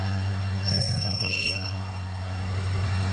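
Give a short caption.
Case 580K backhoe's four-cylinder turbo diesel engine running steadily while the backhoe boom is worked.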